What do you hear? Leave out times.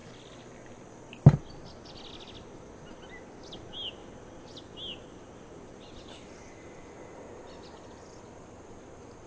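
1988 Toyota 4x4 van driving across a paved lot, its engine getting louder as it comes nearer, pitch rising and falling.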